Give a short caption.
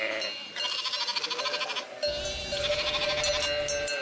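Sheep bleating, several wavering calls overlapping one another.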